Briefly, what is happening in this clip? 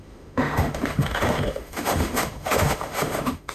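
A slice of cheeseburger pizza being pulled apart by hand.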